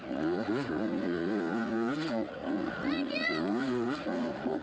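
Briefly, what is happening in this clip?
Yamaha YZ85 two-stroke dirt-bike engine, heard close up on the bike, revving up and down constantly along a woods trail.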